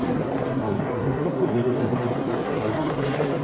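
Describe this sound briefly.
Engines of a Waco taperwing biplane with a jet engine mounted underneath, running during an aerobatic climb: a steady drone that grows gradually louder.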